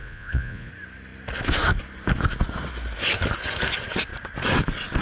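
Close handling noise from an action camera being fitted and adjusted: fingers rubbing, tapping and scraping on the camera body and mount right at the microphone. It gets busier from about one and a half seconds in.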